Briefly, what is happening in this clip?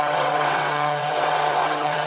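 KitchenAid 2-speed hand blender running on speed 2 in its beaker, its motor giving a steady hum with a whine as the blade churns thickening mayonnaise. A little resistance in the motor's sound is the sign that the mayonnaise is done.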